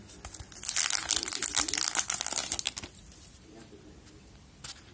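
Wrapper of an O-Pee-Chee hockey card pack being torn open, a dense crackling and crinkling that runs for about two seconds starting about a second in, then dies to quiet handling.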